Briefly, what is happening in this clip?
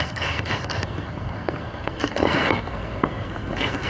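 Footsteps through dry grass and brush, with irregular crackling of stems and sharp snaps. Hoodie fabric rubs against the microphone as the camera swings at chest height.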